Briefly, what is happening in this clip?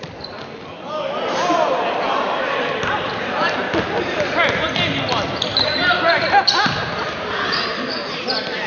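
Basketball game in a gym: many spectators' voices talking and calling out, with sharp knocks of a basketball bouncing on the hardwood court, all echoing in the hall.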